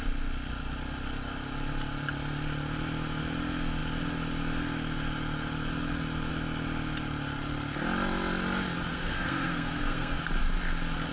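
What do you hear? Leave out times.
Sport quad (ATV) engine running under way along a dirt trail, steady, with a clatter from the machine.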